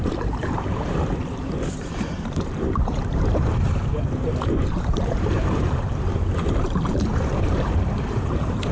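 Wind buffeting the microphone with a low rumble, over the irregular splash and slosh of a stand-up paddle stroking through calm water.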